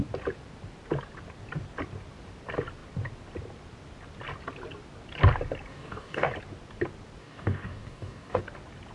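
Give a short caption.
Small waves slapping against the hull of a racing powerboat lying still on choppy water.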